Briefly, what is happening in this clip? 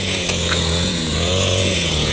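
A steady low motor hum.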